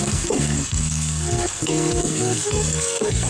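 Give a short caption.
Sliced shallots, garlic and chillies sizzling in hot oil in a wok while a spatula stirs them, with frequent sharp clicks and scrapes of the spatula against the pan. A quiet tune of held notes changing pitch plays underneath.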